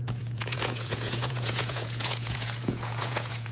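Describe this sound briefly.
Plastic shrink wrap being peeled off a MacBook Pro box and crumpled in the hands: continuous crinkling and rustling with small crackles.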